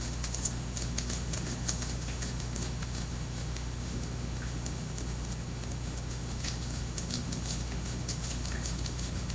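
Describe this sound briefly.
Cat eating chunks of chicken: faint, irregular wet chewing and licking clicks.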